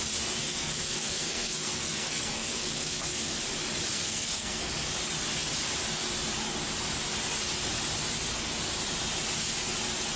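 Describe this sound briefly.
Astro Euro HE gravity-feed paint spray gun hissing steadily as it sprays blue basecoat onto a truck's body panels, with a steady low hum underneath.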